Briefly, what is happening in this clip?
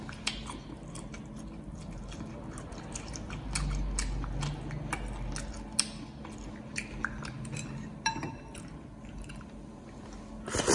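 A person chewing and biting a mouthful of noodle soup close to the microphone.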